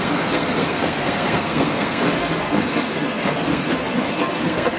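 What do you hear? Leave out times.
Narrow-gauge steam train's coaches rolling over a steel truss bridge: a steady clatter of wheels on rail joints with a thin, high squeal.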